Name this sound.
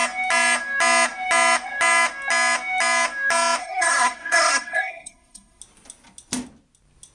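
fire alarm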